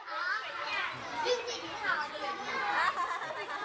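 A group of schoolchildren talking and calling out over one another, many high children's voices at once with no single voice standing out.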